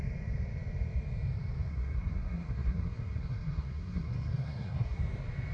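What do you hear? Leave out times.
Jet airliner engine noise: a steady low rumble with a thin high whine held throughout. It comes from a Southwest Boeing 737-700 climbing away after takeoff, with other airliners on the ground.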